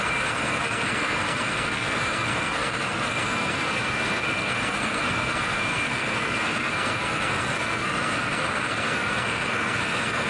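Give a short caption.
VC-25A Boeing 747 (Air Force One) with its General Electric CF6 turbofan engines idling on the ground: a steady jet whine and rush.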